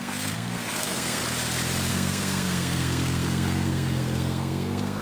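A motor vehicle's engine hum swells and fades as it passes, loudest about three and a half seconds in, over a steady rushing noise.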